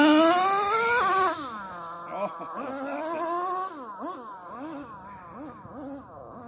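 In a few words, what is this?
RC car engine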